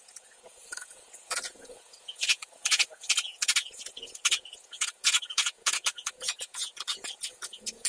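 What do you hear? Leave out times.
Noodles cooking in sauce in a metal wok, with a steady sizzling hiss.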